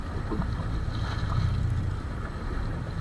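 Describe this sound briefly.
Steady wind and water noise on a boat at sea, with a low rumble that rises and falls underneath.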